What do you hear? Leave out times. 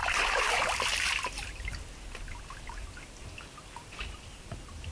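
Water being scooped by hand from a pond and splashed onto a face, in four short bursts of splashing and trickling over a low rumble.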